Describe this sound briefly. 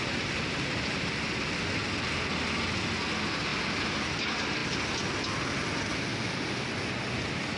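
Cotton ginning plant machinery and a hydraulic cotton loader running with a steady, loud mechanical drone.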